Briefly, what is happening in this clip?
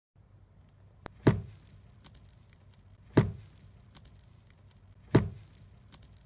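Scissors cutting through a foam sponge: a long run of short, rough, crunchy snips and tearing sounds.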